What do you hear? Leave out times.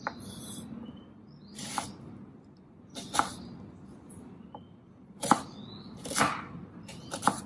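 Kitchen knife cutting shallots on a bamboo cutting board.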